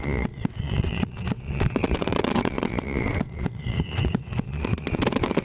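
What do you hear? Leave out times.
Mascletà: a dense, continuous barrage of firecrackers going off in rapid, uneven succession.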